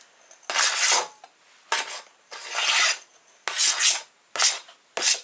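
Knife blade scraping across a plastic cutting board in six or seven short strokes, pushing chopped herring off the board into a bowl.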